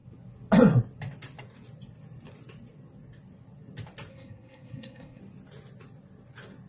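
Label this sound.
cat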